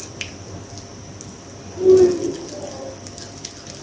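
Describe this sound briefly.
Soft, faint squishing of ghee-greased hands pressing and rolling soft rasmalai dough into balls.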